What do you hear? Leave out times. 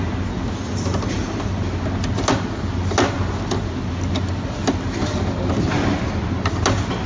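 Mechanical stoppers on a karakuri roller-rail rig snapping and knocking as they are worked and workpieces run along the rails and stop: some twenty sharp metallic clicks and knocks at uneven intervals.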